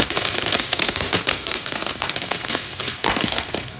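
Plastic wrapping on a pack of mineral wool insulation crinkling and crackling in quick, irregular clicks, louder for a moment a little past three seconds.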